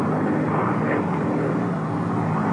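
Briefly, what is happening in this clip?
Steady drone of a Lockheed P-38 Lightning's Allison V-12 piston engine in flight, one engine running alone with the right engine shut down and its propeller feathered.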